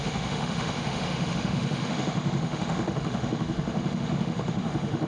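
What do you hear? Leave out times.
Boeing Chinook HC4's tandem rotors turning and its twin turboshaft engines running, a loud, steady helicopter noise.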